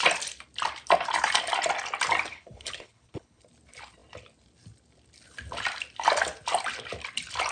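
A hand swishing and scrubbing soapy water inside a plastic pencil box, in splashy bursts, with a quieter pause midway.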